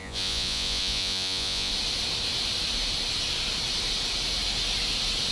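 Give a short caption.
Outdoor ambience dominated by a steady, high-pitched insect drone over a soft background hiss.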